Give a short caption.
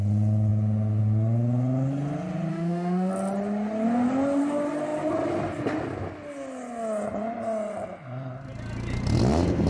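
Mk3 Volkswagen Golf's engine idling steadily.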